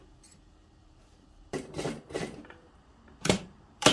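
Sewing machine stopped; hands handling white cotton fabric at it make a few short rustles and knocks, the loudest two near the end.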